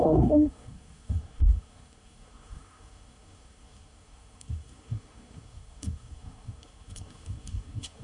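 Steel tweezers clicking and ticking against a brass pin-tumbler lock cylinder and its plug while it is being taken apart. The small sharp clicks come thick and fast in the second half, and there is a single knock about one and a half seconds in.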